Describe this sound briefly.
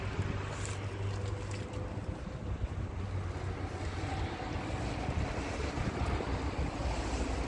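A large sheet of clear plastic sheeting rustling and flapping in the wind as it is unrolled from its roll, with wind buffeting the microphone.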